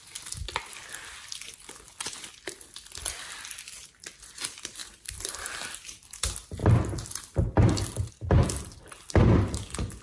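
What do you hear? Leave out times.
Slime being stretched, folded and squeezed by hand: sticky crackling and squelching.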